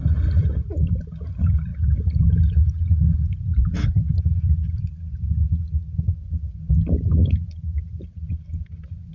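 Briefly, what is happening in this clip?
Underwater ambience picked up by a camera in shallow water over a coral reef: a churning low rumble of moving water.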